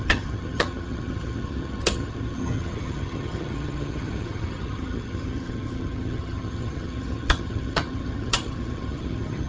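Steady low electrical hum of running equipment, with a few sharp clicks scattered through it, three near the start and three close together near the end.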